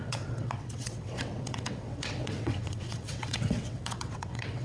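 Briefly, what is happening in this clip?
Light, scattered clicks and taps of hard plastic being handled: a robot vacuum drive-wheel assembly and a small cordless screwdriver picked up and the bit fitted to a housing screw. A faint steady low hum sits underneath.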